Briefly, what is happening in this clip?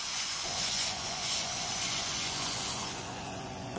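Rustling, hissing handling noise from an angle grinder and its sanding pad being handled.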